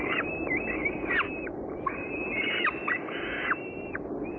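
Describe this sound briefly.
Falcon nestling begging during a feeding.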